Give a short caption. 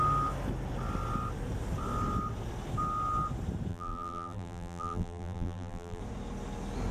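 Caterpillar 980K wheel loader's C13 diesel engine running.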